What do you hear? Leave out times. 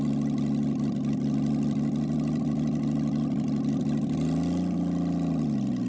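Homemade speedster's engine idling steadily.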